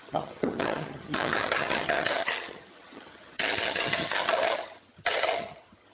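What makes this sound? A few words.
hammer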